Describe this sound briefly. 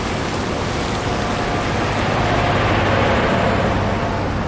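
Steady outdoor traffic noise.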